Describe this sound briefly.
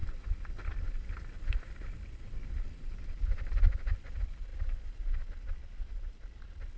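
Mountain bike riding fast down a dirt singletrack: steady low rumble of tyres and jolting, with scattered rattles and knocks over stones and roots.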